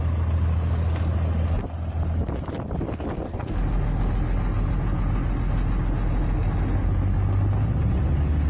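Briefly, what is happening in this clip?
Jabiru 3300 six-cylinder aircraft engine with Rotec liquid-cooled heads, driving its propeller on the ground during its first test run. Its speed wavers.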